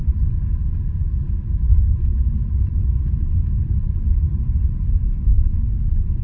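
Car driving along a road: a steady low rumble of engine and tyre noise, as heard from inside the moving car.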